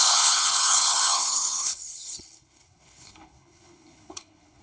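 Battery pipe press tool crimping a press fitting onto multilayer pipe: its motor runs, then stops about two seconds in. After that come faint handling noises and a sharp click near the end.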